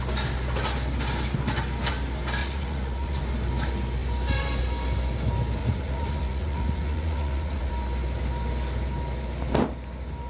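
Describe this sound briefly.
Alishan Forest Railway SL-25 geared Shay steam locomotive and its train: a steady low rumble.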